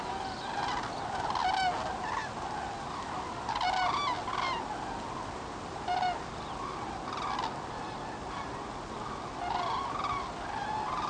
During their autumn migration northern Europe's cranes gather in hundreds of thousands at Linum to feed up before continuing their journey southwards. They are an amazing sight. Puctually, at dusk, flocks of up to 50 birds pass overhead in ever evolving formations trumpeting as they go. Equally punctual, herds of human birdwatchers turn up to see them, chatting to each other and murmuring on their phones. The Berlin/Hamburg motorway is a kilometer away and Tegel airport nearby. The weather on this evening was rainy and yellowing poplar leaves were hissing in the wind. These are the sound sources for this recording.
Fehrbellin, Germany